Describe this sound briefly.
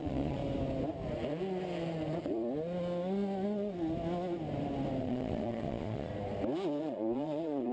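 A 1992 Honda CR125's single-cylinder two-stroke engine, heard from on the bike, revving up and falling back again and again as the rider accelerates, shifts and backs off around the track.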